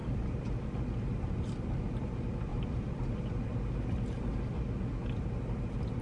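Steady low hum of a car idling, heard from inside the cabin, with a few faint crunches of French fries being chewed.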